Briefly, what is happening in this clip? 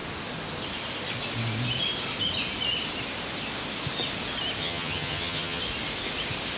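Outdoor pond ambience: a steady noisy hiss with scattered short, high bird chirps and peeps throughout.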